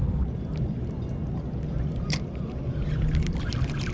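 Small waves lapping against a rocky shoreline over a steady low rumble, with one short click a little over two seconds in.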